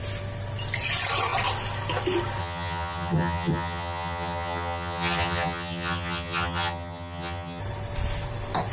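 Water poured into a wok of gravy about a second in, followed by scattered small knocks and clicks over a steady low hum.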